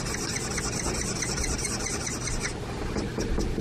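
Felt-tip furniture touch-up marker rubbed over a wooden chair arm: faint, quick, repeated scratchy strokes that turn into sharper ticks in the last second.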